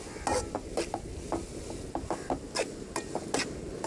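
A spatula stirring conch meat masala in an aluminium pan, scraping and clacking against the metal in irregular strokes about three a second, with the frying sizzle underneath.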